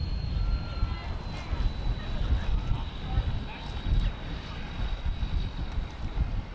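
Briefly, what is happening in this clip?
Pickup truck engine running hard while its tires spin on the wet boat ramp under the load of a boat and trailer, a loud, rough, low rumble; the narrator's word is burning tires.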